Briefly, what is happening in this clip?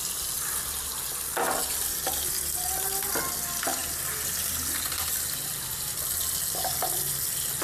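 Tap water running steadily from a faucet onto a block of ice in a ceramic wash basin.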